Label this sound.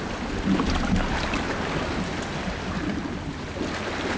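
sea waves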